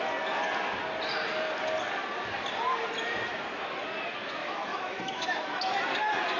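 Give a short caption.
A basketball being dribbled on a hardwood gym floor amid the chatter and shouts of a crowd in a large, echoing gym.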